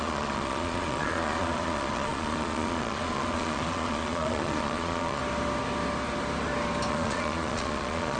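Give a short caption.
Large barn ventilation fans running with a steady mechanical hum and a constant tone.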